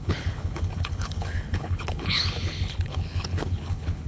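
Close-up eating sounds: many small clicks and smacks of chewing and of hands picking at food, with a brief crunch or rustle of leaves about two and a half seconds in, over a steady low rumble.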